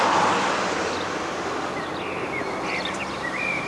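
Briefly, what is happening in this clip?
Outdoor road ambience: two vehicles pass, each a broad rush that swells and fades, and small birds chirp in the quieter stretch between them.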